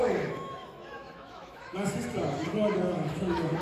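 Guests' voices chattering and calling out, with one voice sliding down in pitch in the first half second and another voice carrying on loudly from about two seconds in.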